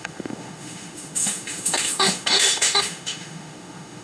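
Hard plastic baby toy clattering and clicking as a baby shakes and knocks it about: one click just after the start, then a quick run of sharp clatters in the middle.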